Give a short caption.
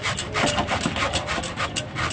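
Cauliflower being grated on a flat stainless-steel hand grater: quick, repeated scraping strokes.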